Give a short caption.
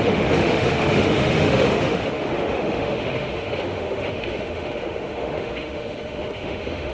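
Wind rushing over the camera microphone on a fast mountain-bike descent of a gravel road, with the rumble of tyres on gravel.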